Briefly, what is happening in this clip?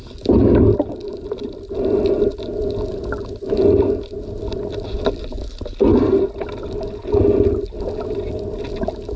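Underwater sound picked up by a camera in a waterproof housing: a steady low hum under repeated dull surges of water moving past the housing.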